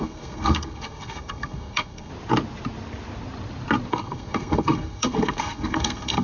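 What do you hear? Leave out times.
Needle-nose pliers and hands working on an old coffee grinder's wooden base and metal parts: irregular clicks, knocks and scrapes.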